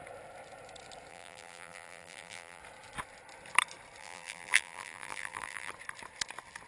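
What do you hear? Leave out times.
Muffled underwater sound picked up through a GoPro's waterproof housing lowered on a fishing line.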